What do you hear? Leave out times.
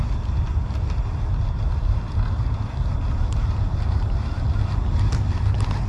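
Wind buffeting an action camera's microphone: a steady low rumble, with a few faint sharp clicks.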